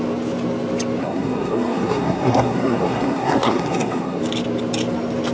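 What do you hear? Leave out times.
Light clicks and scrapes of a screwdriver and a steel shaft with nuts being handled on a board.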